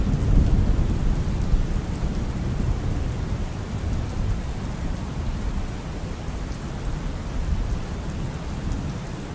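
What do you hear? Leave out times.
Steady rain with thunder.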